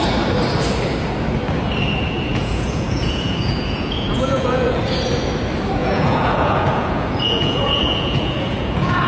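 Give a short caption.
A basketball game: a ball bouncing on the court amid players' and onlookers' indistinct voices calling out, with a few brief high-pitched squeaks.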